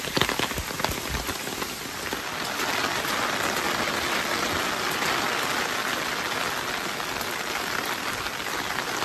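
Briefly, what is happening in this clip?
Steady rain falling.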